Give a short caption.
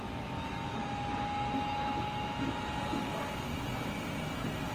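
Interior running sound of a Kintetsu 23000 series "Ise-Shima Liner" motor car with Mitsubishi GTO VVVF traction equipment, running at speed. Wheels rumble on the rails under a steady whine of nearly constant pitch.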